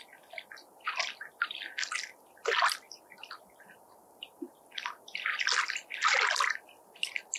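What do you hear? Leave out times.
Small lake waves lapping at the shore: short, irregular splashes and sloshes, sometimes in quick clusters, with brief gaps between.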